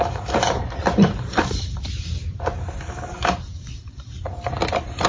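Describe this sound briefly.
Kittens batting and knocking plastic cat toys: irregular light clicks, taps and rattles over a faint steady whir.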